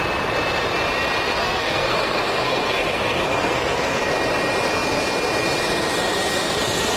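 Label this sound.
jet engine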